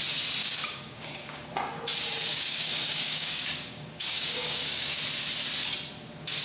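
Aerosol can of VHT flat black roll bar paint spraying in a solid stream, four hissing passes of about a second and a half each with short breaks between, as heavier coats go on.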